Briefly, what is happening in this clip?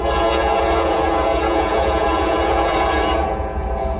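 Locomotive horn sounding: a short blast.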